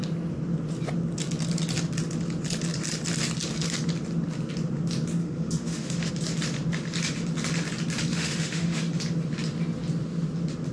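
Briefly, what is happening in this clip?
Hands handling small drone frame and prop-guard parts: scattered small clicks, rustles and crinkles throughout, over a steady low hum.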